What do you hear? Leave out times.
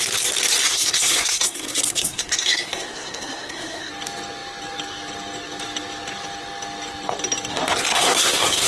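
Dual-shaft shredder crunching through a plastic bag of toys and packaging with dense crackling and snapping.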